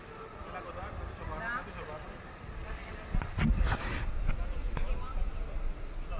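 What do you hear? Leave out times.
Knocks and a low rumble from a handheld camera being moved.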